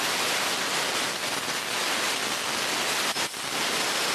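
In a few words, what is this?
circular saw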